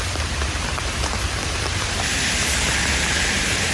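Steady rain falling, an even hiss with a few separate drops striking close by. The hiss turns brighter a little past halfway through.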